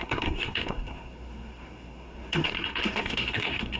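Computer keyboard typing in two quick runs of keystrokes, with a pause of about a second and a half between them.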